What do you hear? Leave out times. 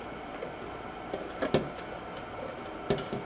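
Phillips screwdriver driving a screw into a rock tumbler's sheet-metal bottom plate.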